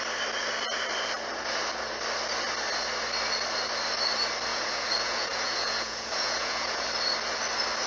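Spirit box (ghost box) scanning through radio frequencies: a steady hiss of radio static, with a faint click about half a second in.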